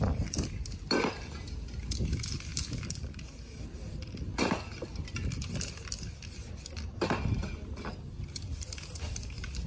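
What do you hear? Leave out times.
Aerosol spray-paint cans clinking and knocking against each other as they are picked up and set down, several times, with short sprays of paint in between.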